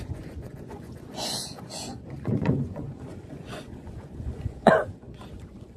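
A nylon gill net being hauled and handled on a wooden outrigger boat while ponyfish are picked from the mesh, over a low rush of wind and sea. There are short hissing rustles about a second in and a sudden sharp knock about four and a half seconds in, the loudest sound.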